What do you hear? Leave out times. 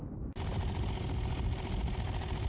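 Heavy wind rumble buffeting the microphone in an open boat at sea.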